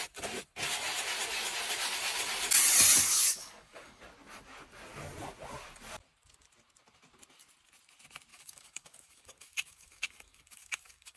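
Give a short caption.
Car-interior detailing sounds.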